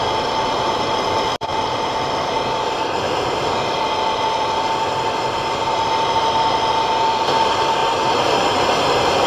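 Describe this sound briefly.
Blowtorch flame burning steadily as it heats a steel tube in a vise: a continuous rush with a thin steady whistle.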